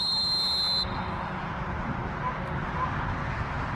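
Referee's whistle blown once, a steady shrill tone lasting about a second that cuts off sharply, signalling the play dead after a tackle.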